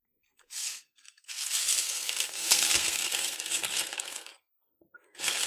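Loose plastic keycaps from a Canon TypeStar 4 keyboard tipped out of a mesh sieve onto a cutting mat, clattering for about three seconds after a brief rattle about half a second in. Near the end a hand spreads the pile of keycaps, giving a second, shorter clatter.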